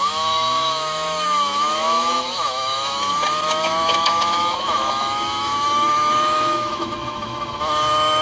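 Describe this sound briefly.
Motorcycle engine accelerating hard.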